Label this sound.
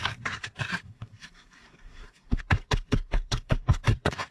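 digging tool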